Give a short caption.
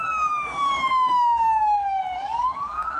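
Police siren wail.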